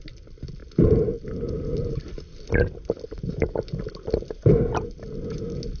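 Underwater audio of a swimming freediver: muffled water rushing past the camera housing, swelling in about three surges, with scattered sharp clicks.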